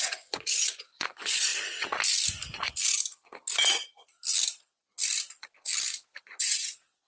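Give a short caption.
Socket ratchet clicking in short quick runs as nuts are worked off the exhaust manifold studs, with light metal clinks.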